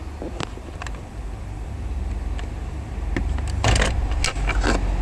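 Flat-blade screwdriver prying at the spring clips that hold a 2020 Toyota Innova's driver airbag in the steering wheel: scattered small metallic clicks and scrapes, with two sharp, loud clicks about half a second apart near the end.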